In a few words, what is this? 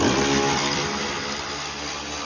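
drill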